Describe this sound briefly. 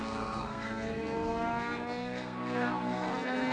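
Pilot-RC Laser 103-inch aerobatic model plane's GP 123 petrol engine with MTW tuned pipes, running throughout. Its pitch swings up and down with the throttle.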